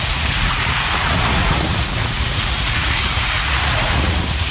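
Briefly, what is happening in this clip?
A moving motorboat: heavy wind buffeting the microphone and water rushing past the hull.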